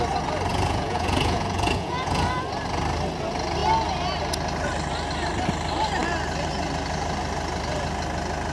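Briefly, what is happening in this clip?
Sonalika Tiger tractor's diesel engine running steadily, with a crowd of people talking over it.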